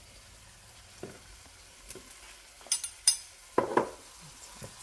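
A handful of light clinks and knocks from a metal spoon scraping and tapping against a ceramic bowl and from a wooden spoon in a frying pan, as tomato paste is scooped in. The loudest clink comes about four seconds in.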